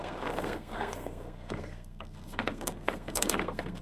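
Handling noise of PVC pipe sections being worked into a bell-end joint: soft rustling and scraping, turning into a quick run of short scrapes and clicks in the last second and a half.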